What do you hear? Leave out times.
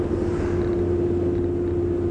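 A 22-foot Lazy Daze motorhome cruising on the road, heard from inside the cab: steady engine drone and tyre noise.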